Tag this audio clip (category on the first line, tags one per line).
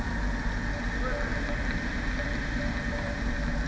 Soundscapes > Nature
data-to-sound
field-recording
weather-data